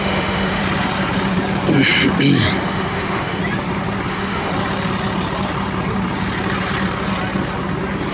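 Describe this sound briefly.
Tractor engine running steadily with an even hum, driving a tubewell water pump through a shaft.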